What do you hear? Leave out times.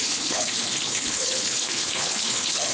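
Heavy rain pouring down on roofs and pavement, a steady hiss of falling water.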